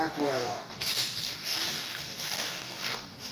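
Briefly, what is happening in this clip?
A broom sweeping dirt and gravel in several rough, scratchy strokes.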